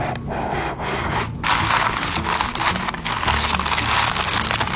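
Tissue-paper wrapping crinkling and rustling as it is pulled open in a gift box, getting much louder about one and a half seconds in.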